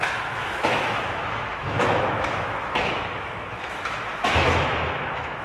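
Ice hockey play sounds in an arena: about five sharp knocks and thuds of sticks and pucks, each followed by a short scrape or echo, over a steady rink din.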